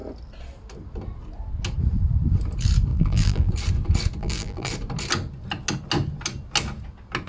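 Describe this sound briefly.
Socket ratchet wrench clicking in quick runs as bolts at a car's front wheel hub are worked, with scattered sharp metal clinks between the runs.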